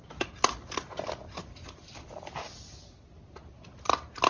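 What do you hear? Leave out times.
Raccoon eating dry food pellets from a plastic dish: quick, irregular crunching and clicking as it chews and its paws move the pellets about the dish.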